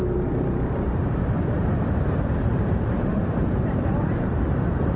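Scooter engine running at low speed, a steady low rumble with no revving.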